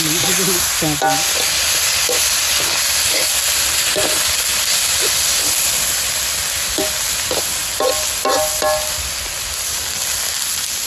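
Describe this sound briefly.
Minced pork sizzling in hot oil in a blackened wok as it is cooked for larb, with a metal spatula clacking and scraping against the pan while it stirs and breaks up the meat. The sizzle is steady.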